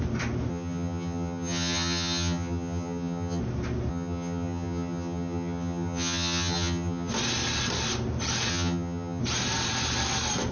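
Cordless drill driving wood screws into a 2x4 frame in short bursts, about six of them, each a rising-and-settling motor whine. A steady low hum runs underneath.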